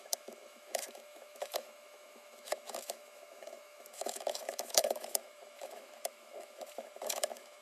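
Pencil marking a mat board, with rulers being set down and shifted on it: irregular short taps, clicks and scratches, the loudest about four and a half seconds in.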